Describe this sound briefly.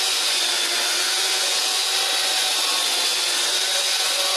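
Ryu angle grinder converted to a mini chainsaw, running under load as the chain cuts through a guava log, its whine wavering as it bites.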